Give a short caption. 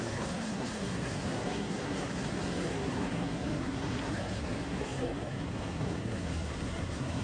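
A CSX double-stack intermodal freight train passing close by: a loud, steady noise of steel wheels running over the rails as the loaded container cars roll past.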